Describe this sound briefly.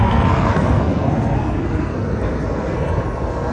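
Town street ambience with passing traffic.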